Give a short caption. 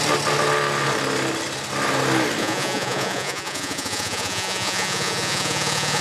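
Predator 212cc single-cylinder engine on a chipper shredder running rough and uneven at low speed.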